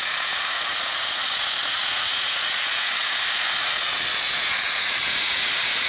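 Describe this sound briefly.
Bubble wrap being popped by a bicycle as it rides, a dense, unbroken crackle of rapid pops that holds steady.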